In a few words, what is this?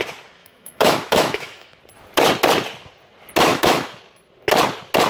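rifle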